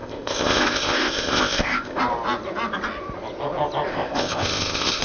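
Stick arc welding: the arc crackles and hisses in two spells that start and stop abruptly, with a pause of about two seconds between them. A bird gives a quick run of short calls during the pause.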